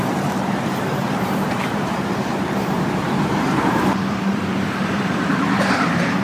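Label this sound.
traffic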